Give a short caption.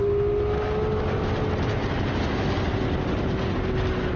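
A vehicle's engine running hard around a race track.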